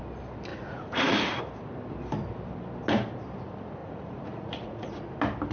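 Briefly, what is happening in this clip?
Hands handling a small engraved plywood workpiece on a wooden work table.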